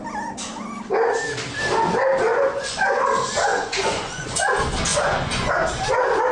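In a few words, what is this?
puppy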